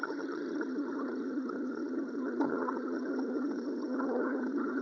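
Bubbling spa-pool jets heard underwater: a steady, dull churning of water and air bubbles.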